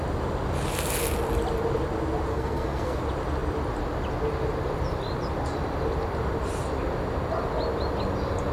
вулиця Шмідта, місто Костянтинівка, Donetsk Oblast, Украина - Животные в промзоне
Лай собак и другие интершумы
Звук:
Zoom H2n
Donetsk Oblast, Ukraine, 18 October